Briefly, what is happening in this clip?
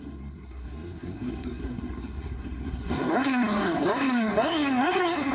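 Kawasaki Ninja H2R's supercharged four-cylinder engine: its note falls in pitch and settles into a low, steady run.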